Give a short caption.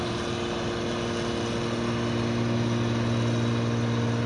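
The Mercedes 352 six-cylinder diesel engine of a New Holland 1545 crawler combine harvester running steadily as the machine crawls through mud.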